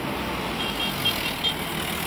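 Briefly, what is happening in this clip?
Steady road traffic noise of cars driving past on a multi-lane city road.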